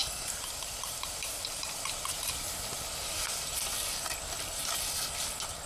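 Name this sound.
cooking pot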